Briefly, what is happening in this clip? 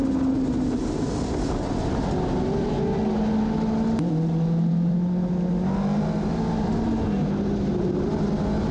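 Winged sprint car's V8 engine heard onboard, running hard at high revs.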